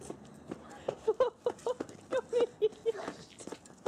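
A person's voice making a quick run of short, same-pitched vocal sounds, about eight in a row, without clear words.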